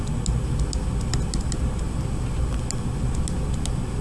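Stylus tapping and clicking on a tablet surface while handwriting: about a dozen irregular light clicks, with a pause in the middle.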